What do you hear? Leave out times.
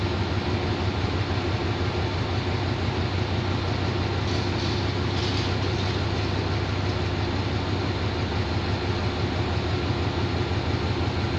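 Diesel locomotive idling at a standstill: a steady low engine drone with a fine rapid throb.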